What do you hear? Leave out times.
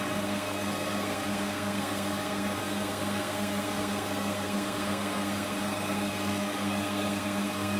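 Small peristaltic tubing pump turning slowly as it meters liquid onto a balance: a steady motor hum with a slight regular pulse.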